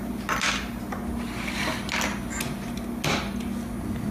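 About four sharp plastic clicks and taps of LEGO pieces being handled and set down on a wooden table, the loudest about three seconds in.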